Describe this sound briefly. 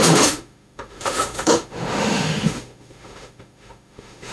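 Kitchen handling sounds: a few faint clicks.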